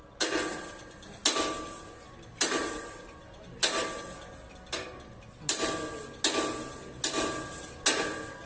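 Steel shock table being struck over and over, about ten heavy metal clangs each ringing out and dying away, roughly one a second and coming a little faster near the end.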